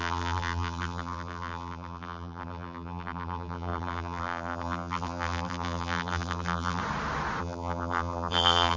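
Steady background noise with a low rumble, like distant road traffic, and a brief high-pitched chirp about eight and a half seconds in.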